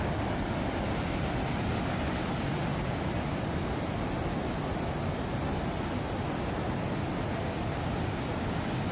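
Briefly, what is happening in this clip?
The Great Falls of the Passaic River, a wide, high waterfall, rushing steadily as one constant wash of falling water.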